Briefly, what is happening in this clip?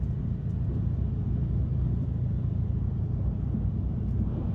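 Steady low rumble of a diesel light rail railcar (NJ Transit River Line Stadler GTW) under way, heard from inside the passenger cabin: an even engine drone with running noise.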